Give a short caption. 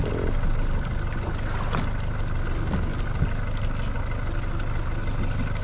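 A fishing boat's engine running steadily with a low hum, with scattered small knocks and clatter and brief hisses.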